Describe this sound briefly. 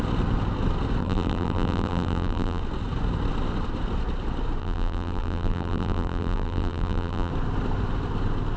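Ride sound of a 2021 Honda Rebel 1100 DCT, its 1084 cc parallel-twin engine running steadily at road speed, mixed with wind rushing over the helmet-mounted microphone.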